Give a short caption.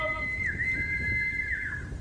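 Human whistling to call homing pigeons down to the loft: a series of steady high whistles with short slides up and down, at times two whistles at once.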